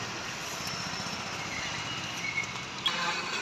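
Steady outdoor background noise, with a brief faint click about two and a half seconds in.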